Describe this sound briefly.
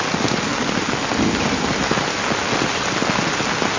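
Heavy rain pouring steadily, a dense, even patter of drops.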